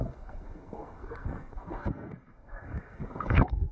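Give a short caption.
Lake water sloshing and gurgling against an action camera's housing as it moves through the water and breaks the surface during snorkeling.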